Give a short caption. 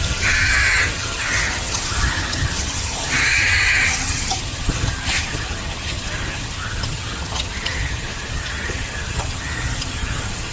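Crows cawing.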